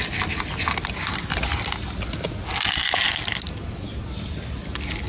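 Dry cat kibble poured out of a container onto a concrete curb, the pellets clicking and scattering, with a louder rattling pour about two and a half seconds in.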